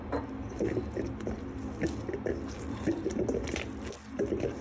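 Oiled flour dough being kneaded by hand in a stainless steel bowl: irregular wet squelches and light slaps, several a second.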